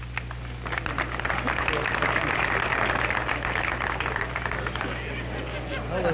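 Audience applauding: scattered claps about a second in swell to steady applause, then die away after about five seconds.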